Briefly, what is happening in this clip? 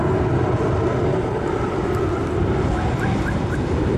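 Steady low rumble of jet airliner engines idling at an airport.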